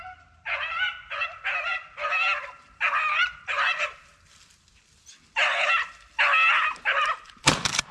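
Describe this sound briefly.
Rabbit-hunting dogs baying on a chase.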